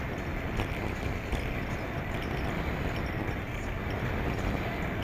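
Wind rushing over a bicycle-mounted action camera's microphone while riding, with steady tyre rumble on the paved path and a few faint rattles from the bike.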